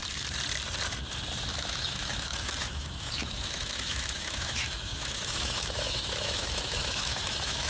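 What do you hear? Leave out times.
Small tracked robot chassis driving over gravel and concrete paving stones.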